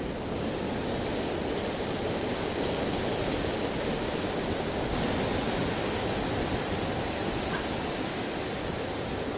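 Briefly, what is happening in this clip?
Wind buffeting the camera's small microphone over the steady wash of ocean waves breaking against the rocks.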